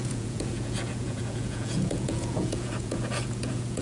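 Stylus writing by hand on a tablet: light scratches and small taps as the pen tip strokes across the surface, over a faint steady low hum.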